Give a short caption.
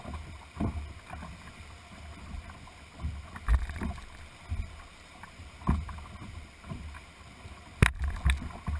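Whitewater rapids rushing steadily past a canoe held against a rock bank, with water slapping the hull and irregular knocks and low thumps as the boat is buffeted. One sharp crack stands out late on.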